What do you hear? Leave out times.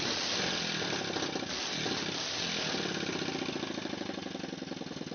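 Small single-cylinder OHV petrol engine running.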